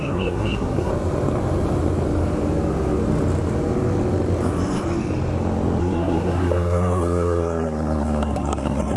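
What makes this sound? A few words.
motorcycle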